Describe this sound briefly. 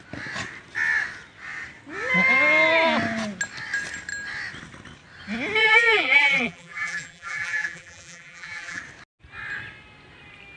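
Goats bleating.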